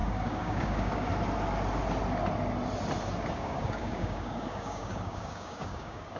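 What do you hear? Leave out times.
CrossCountry InterCity 125 (HST) running past along the platform.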